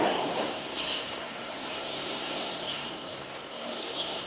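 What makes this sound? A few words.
gas torch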